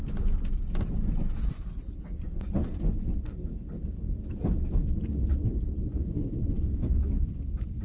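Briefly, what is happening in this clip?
Passenger train heard from inside the carriage as it pulls out of a station.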